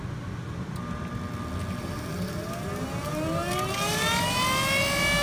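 Goodman gas furnace draft inducer motor starting up: a whine that rises steadily in pitch over about three seconds and settles into a steady whine near the end. The motor had seized and been freed by hand, and the owner guesses it is bad.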